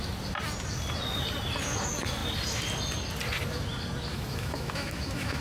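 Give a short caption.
Outdoor ambience of insects buzzing.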